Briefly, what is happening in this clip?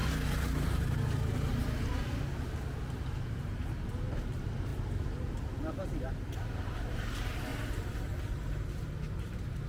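Road traffic: cars and motorbikes passing along the street, the low rumble swelling and fading several times as vehicles go by.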